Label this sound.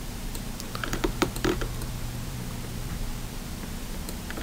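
computer mouse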